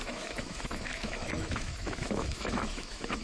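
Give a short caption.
Mountain bike clattering down a rocky trail: a dense, irregular stream of knocks and rattles from tyres and frame hitting rock, with wind rumbling on the microphone.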